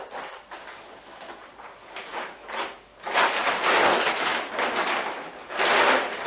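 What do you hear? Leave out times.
Plastic sheeting crinkling and rustling in bursts as it is unfolded and smoothed out over a wooden table.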